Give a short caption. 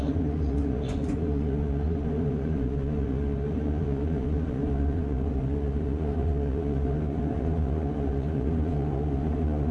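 Freight train in motion heard from the locomotive cab: a steady rumbling drone from the running gear and machinery, with one constant humming tone.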